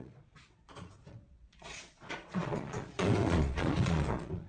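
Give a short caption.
A Whirlpool washing machine being heaved up and tipped over sideways by hand.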